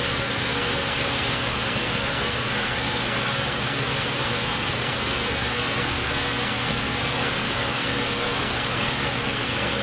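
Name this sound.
sandpaper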